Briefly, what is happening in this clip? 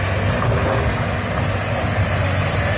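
Komatsu hydraulic excavator's diesel engine running steadily as the machine tracks and works its boom, with a few sharp knocks and cracks along the way.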